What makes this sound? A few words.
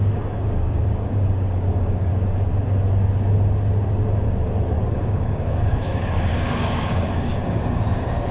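vehicle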